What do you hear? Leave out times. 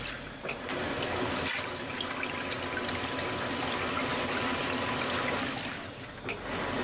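Water churning and sloshing in the tub of a Panasonic 16 kg top-loading washer (NA-FS160P3X) agitating in its Super Delicado wash cycle, over a steady hum.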